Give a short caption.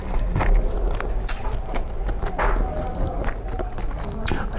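Close-up eating sounds: chewing and crunching with wet mouth clicks, and fingers mixing rice and fish curry on a banana leaf.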